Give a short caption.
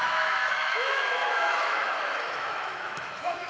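Indoor futsal match sound in a sports hall: the ball being kicked and bouncing on the wooden court, with voices talking over the play.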